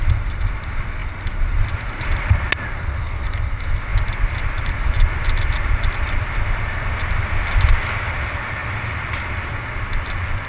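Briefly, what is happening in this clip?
Mountain bike ridden fast over a dirt singletrack: wind buffets the microphone while the tyres run over the dirt and the bike rattles over bumps.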